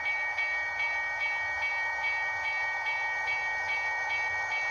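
Level-crossing warning bell ringing in a steady repeated pattern, about two and a half strikes a second, each strike ringing on into the next.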